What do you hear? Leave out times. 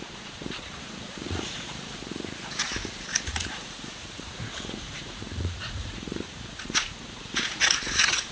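Cat purring steadily as it is petted, a continuous low rhythmic rumble.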